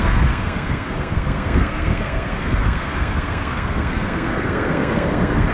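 Wind buffeting the microphone with a low, uneven rumble, over the steady jet noise of a KLM Boeing 787-9's GEnx-1B turbofans on departure.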